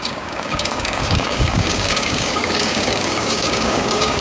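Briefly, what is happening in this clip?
Scratch-built electric go-kart running along tarmac, its drive rattling mechanically with a faint steady motor whine.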